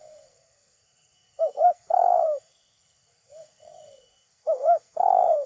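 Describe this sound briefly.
Spotted doves cooing.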